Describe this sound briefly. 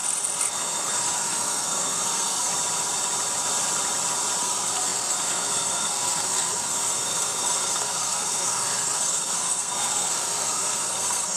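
CNC milling machine cutting aluminium with a small end mill under flood coolant.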